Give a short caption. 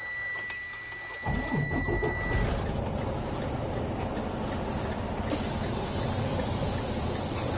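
Semi truck's diesel engine, heard from inside the cab. A steady high warning beep sounds.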